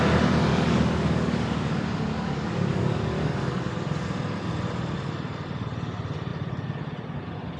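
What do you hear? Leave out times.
Street traffic.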